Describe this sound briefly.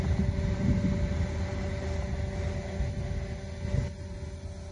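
Heavy diesel machinery running steadily.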